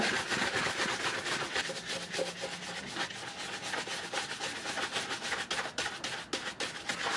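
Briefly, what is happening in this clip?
Shoe brush scrubbing a shell cordovan leather shoe in fast back-and-forth strokes, a dense scratchy rubbing, as the brush works cordovan cream into the leather to bring up the shine.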